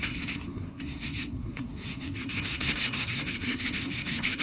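A coloured ice cube frozen on a popsicle stick scrubbed back and forth across paper: a faint run of quick, scratchy rubbing strokes, closer together in the second half.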